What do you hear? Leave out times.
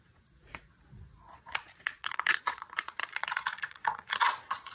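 A Kinder Joy egg being unwrapped by hand: the crinkle and tear of its thin wrapper with many sharp little plastic clicks, coming in short bursts.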